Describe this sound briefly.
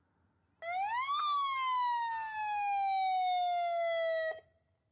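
Police SUV siren sounding a single wail.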